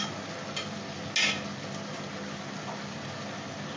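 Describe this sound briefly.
Metal spoon stirring fish curry in an aluminium pot, knocking sharply against the pot a few times, over a steady low background hum.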